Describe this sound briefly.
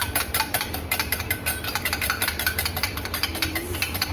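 Spoon beating eggs in a small stainless steel bowl.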